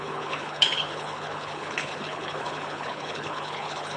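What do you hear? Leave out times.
Chicken pieces frying in a stainless steel pan of onion-tomato masala: a steady sizzle.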